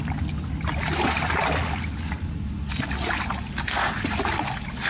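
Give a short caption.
Plastic bucket scooping and sloshing muddy water in a shallow pool, giving irregular splashes.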